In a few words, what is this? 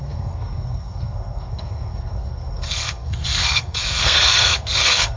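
cordless drill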